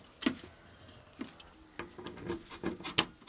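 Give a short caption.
Benchtop metal lathe running while boring a 6 mm hole through an aluminium cylinder: a steady high whine with rapid even ticking.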